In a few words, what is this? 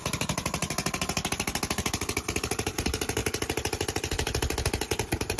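outboard motor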